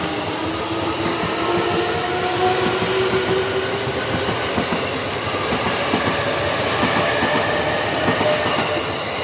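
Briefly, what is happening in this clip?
JR East E233-2000 series electric commuter train moving away along the platform. Its traction motors give a whine that climbs slowly in pitch as it gathers speed, over the running noise of the wheels and their clacking on the rails.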